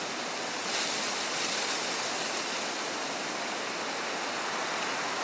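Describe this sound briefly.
Leaves of woodland trees rustling in the wind.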